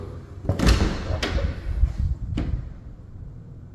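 An interior door's knob and latch clicking as the door is opened, with a few soft knocks: about three faint clicks spread over the first three seconds, the sharpest about two and a half seconds in.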